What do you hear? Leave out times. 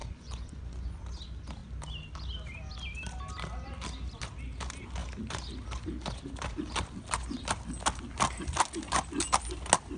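Horse's hooves clip-clopping on asphalt as it is led at a walk in hand, with steady hoofbeats.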